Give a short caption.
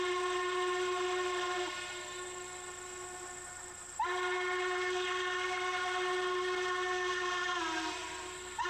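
Steam locomotive whistle blowing a series of long blasts with short toots between them, each blast sagging in pitch as it shuts off: the warning whistle for a grade crossing.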